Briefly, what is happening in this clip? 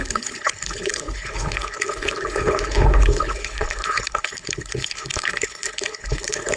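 Underwater sound picked up by a camera in its housing on a coral reef: muffled water movement with a dense, steady crackle of small clicks, and a few low thumps.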